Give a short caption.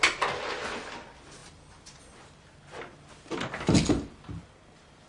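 Knocks and a scrape as a window is handled and shut.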